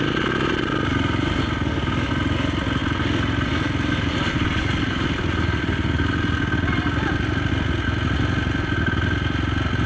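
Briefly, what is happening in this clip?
Honda TRX450 sport quad's single-cylinder four-stroke engine running under load on a muddy trail, rising and falling with the throttle.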